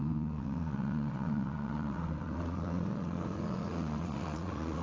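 A motor vehicle's engine running, a steady low hum.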